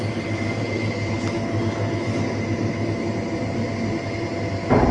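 Steady hum of running air-conditioning equipment: a low drone with thin steady tones over it. A sharp click comes just after the start and a brief bump about four and a half seconds in.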